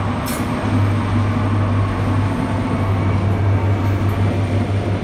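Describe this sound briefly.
A short InterCity 125 (HST) set passing, its Class 43 diesel power cars humming steadily along with the rumble of wheels on the rails.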